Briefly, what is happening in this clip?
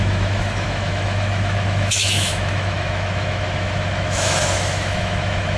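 Unimog truck's diesel engine running steadily as it hauls a trailer of logs.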